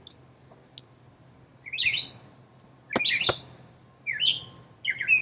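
A small songbird chirping in four short bursts of quick notes, starting about one and a half seconds in. Two sharp clicks come with the second burst.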